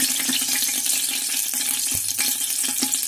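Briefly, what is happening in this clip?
Old cooking oil heating in a large stainless steel pot, giving a steady sizzling hiss.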